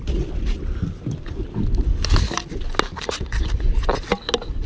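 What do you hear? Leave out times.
Wind buffeting the microphone and water lapping at a small boat's hull, as an uneven low rumble with scattered sharp knocks and clicks.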